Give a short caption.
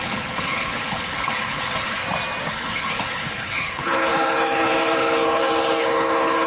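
Stainless-steel streamlined passenger cars of the Nebraska Zephyr rolling past close by, wheels clicking over the rail joints.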